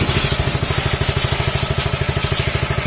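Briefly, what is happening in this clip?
A small single-cylinder petrol engine runs steadily, driving a belt-driven high-pressure spray pump.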